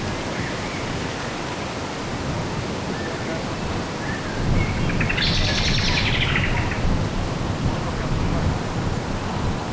Soundscapes > Nature
Olsztyn Góry Towarne Jura Krakowsko-Częstochowska 2025-06-21 15:36 Field Recording
Mostly wind, bird and human noises. I wanted to record birds in the forest, but wind was too strong, blowed into my recorder, so there are some unwanted noises. At the begining wind blows and human talks in the background, but at the end there is more birds and flies. So first half of recording is mix of various sounds, but second half of track is better in my opinion. For the context I saved whole recording.